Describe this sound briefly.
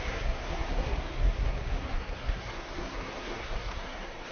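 Sea waves breaking and washing over a rocky shore, with wind buffeting the microphone in a low rumble.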